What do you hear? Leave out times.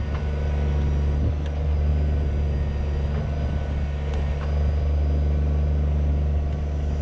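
Kubota BX25 subcompact tractor's three-cylinder diesel engine running steadily while it powers the backhoe digging out a maple stump's root. A few faint clicks come through over the engine.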